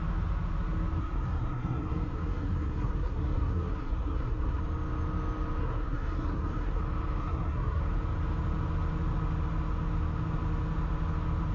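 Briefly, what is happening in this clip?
Mercedes diesel engine of a 2007 Thomas HDX school bus running steadily, with steady higher hums over the low engine note.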